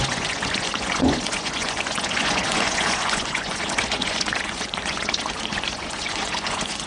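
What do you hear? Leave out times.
Chicken drumsticks sizzling and crackling in a nonstick pan as yogurt is poured over them.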